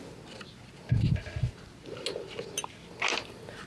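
Hands handling a paper sketchbook on an easel: a few soft low bumps, faint clicks, and one short sharp paper rustle about three seconds in as a page is turned.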